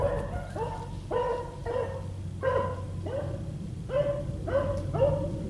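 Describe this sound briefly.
Beagles baying while running a rabbit.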